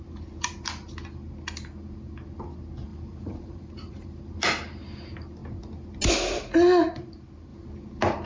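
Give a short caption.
Hand-held staple gun (tacker) being worked: small clicks as it is handled and set against a wooden board.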